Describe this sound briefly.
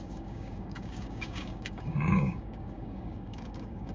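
Steady low hum of a car cabin with faint chewing and scraping sounds of a man eating fried chicken.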